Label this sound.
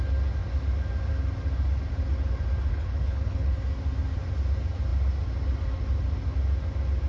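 train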